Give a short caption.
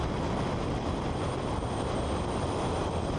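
Honda CR-X at speed on a fast lap: wind rushing over the camera mounted outside the car, mixed with engine and tyre noise, steady and loud. A faint high whine drifts slowly up and down.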